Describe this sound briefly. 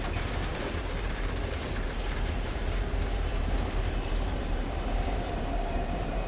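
A light-engine consist of seven Pacific National diesel-electric locomotives (XR, X and G classes) rolling slowly past on curved track.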